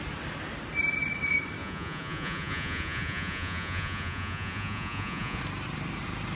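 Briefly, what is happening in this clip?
Motor vehicle traffic.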